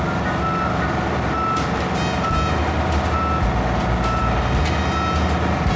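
Heavy plant's warning beeper sounding short single-pitch beeps about once a second over an engine running steadily underneath: the motion alarm of machinery on the move.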